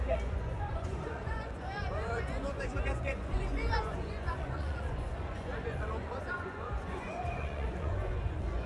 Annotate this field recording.
24 heures vélos means, in french, 24 hours bicycles. Students are doing a big race, with traditional VTT running fast, folk and completely crazy bikes, running slow and bad and drunk, all running during 24 hours. Every whistle notice a bike incoming. Also, its a gigantic carousal. Every student is drunk. On evening it's happy people, shouting, pissing everywhere and vomiting also everywhere. Later on the night, more and more alcohol, it will be another story... But also this feast, it's bleusailles. It's a patois word meaning ... perhaps trial by fire, its hard to translate as it's a quite special belgian folk, with clothes and rules. 9:30 mn, it's baptized students walking, coming from Hermes school, shouting and ... singing ? I think they are completely drunk ! Recording while walking in the center of the city. It's all night shouting like this !